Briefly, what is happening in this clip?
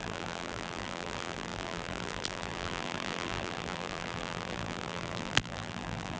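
Steady rushing water of a forest creek, an even wash of noise with no pauses.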